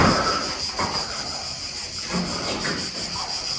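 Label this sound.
insects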